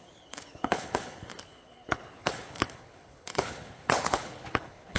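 Firecrackers and fireworks going off in scattered, irregular bangs of differing loudness, near and far, the loudest near the end. A faint high whistle fades out in the first couple of seconds.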